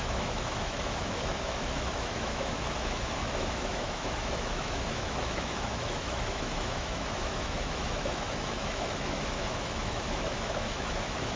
well water surge sewer nearby
recorded with Sony PCM-D50, Tascam DAP1 DAT with AT835 stereo mic, or Zoom H2